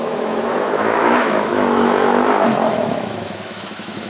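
A loud motorcycle engine passing close by, getting louder to a peak about two and a half seconds in and then fading as its pitch drops.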